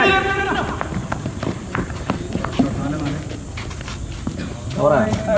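A cricket player's loud, wavering shout right after the shot, followed by scattered light taps of feet running on the dirt pitch, and a second, shorter shout near the end.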